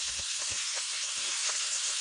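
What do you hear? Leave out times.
A chef's knife cuts through a tomato on a wooden cutting board, about five sharp cuts.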